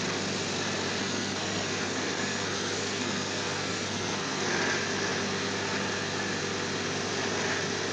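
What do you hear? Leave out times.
Single-head concrete floor grinder with an electric motor and diamond plate, running steadily as it grinds paint off a concrete floor. The grinding noise and motor hum stay constant, with a few brief sharp ticks.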